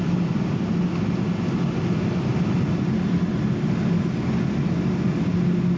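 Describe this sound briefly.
Steady cabin noise of a Boeing 777-200ER taxiing, its engines at taxi power giving a constant low drone, heard inside the cabin.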